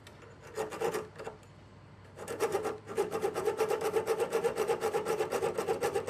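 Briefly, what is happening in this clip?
A hand file rasping rapidly against a thin metal rod clamped in a small lathe, in a few short bursts.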